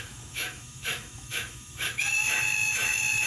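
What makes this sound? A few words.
model locomotive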